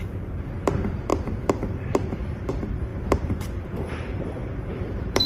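Re・De Pot electric pressure cooker's control-panel button tapped about eight times in quick succession, each press a small click, as the slow-cook temperature is stepped. About five seconds in, one short high beep, the loudest sound, as the Start/Confirm button is pressed to set the program.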